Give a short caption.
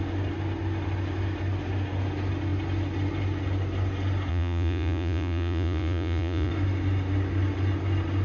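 Steady low mechanical drone, like a running engine or heavy machinery, with a constant hum above it and no sudden changes.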